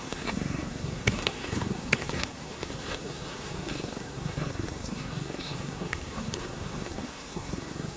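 Domestic cat purring softly close by: a faint, steady low rumble, with a few small clicks over it.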